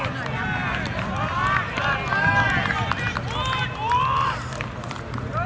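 Several voices shouting and calling across an open football ground, short overlapping calls throughout, over a steady low hum.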